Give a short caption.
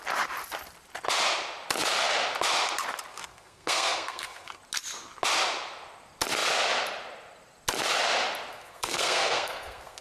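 AR-style rifle firing about a dozen single shots at an irregular pace, each sharp crack trailing off in a long echo.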